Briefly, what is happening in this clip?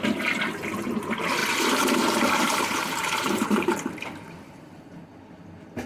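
Glacier Bay dual-flush toilet flushing.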